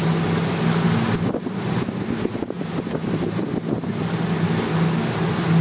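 Steady low drone of a ship's engines heard from inside, over a wash of wind and sea noise. In the middle, for a couple of seconds, the drone breaks up under irregular rustling and rattling.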